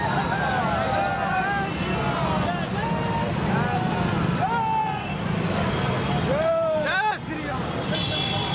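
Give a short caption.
Many motorcycle engines running in a slow-moving procession, with a crowd shouting over them.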